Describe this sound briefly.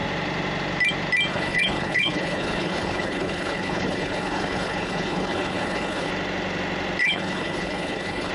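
Truck engine idling steadily.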